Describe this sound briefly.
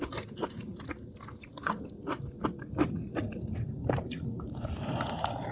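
Close-miked eating of kimchi and scorched-rice porridge.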